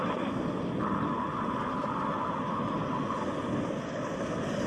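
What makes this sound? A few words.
wind noise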